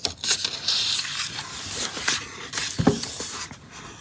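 Page of a hardcover picture book being turned by hand: faint rustling and sliding of paper, with a soft thump about three seconds in.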